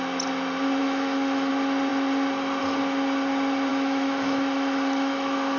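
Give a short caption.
A steady pitched hum from a running car, heard from inside its cabin.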